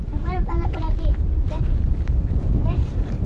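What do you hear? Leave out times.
Wind rumbling on the microphone, with a few short, high-pitched calls of distant voices.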